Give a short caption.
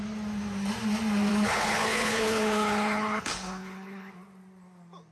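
A rally car passes close by at speed.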